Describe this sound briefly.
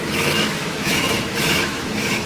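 Cold-started 350 V8 of a 1986 Chevy K5 Blazer running roughly and sputtering, with uneven surges. It is choking on water-contaminated gas and a partly plugged Quadrajet carburetor.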